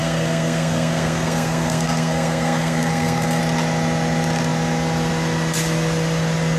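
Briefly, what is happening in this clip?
Steady mechanical hum of glassblowing studio equipment, a constant low drone with fainter tones above it.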